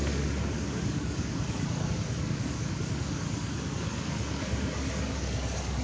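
Steady wind noise on the microphone: a continuous low rumble with hiss over it.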